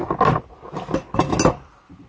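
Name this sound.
handling noise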